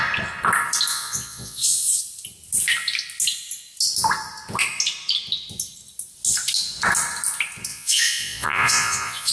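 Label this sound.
dripping water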